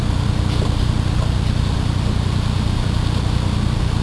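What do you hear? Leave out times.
A steady low electrical hum on the audio line, with a few faint scattered clicks and short chirps over it.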